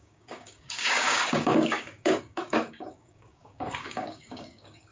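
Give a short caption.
Kitchen knife slicing a root on a wooden cutting board: irregular sharp taps of the blade on the board.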